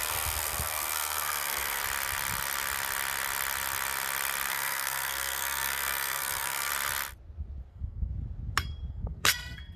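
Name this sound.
power drill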